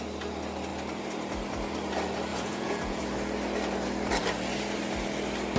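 Cub Cadet XT1 LT46 riding mower's engine running steadily while driving, with a few short low thumps along the way.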